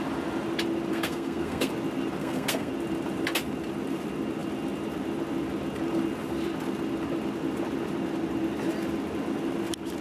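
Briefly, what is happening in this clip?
Boeing 747-8i cabin noise while taxiing, heard from a window seat over the wing.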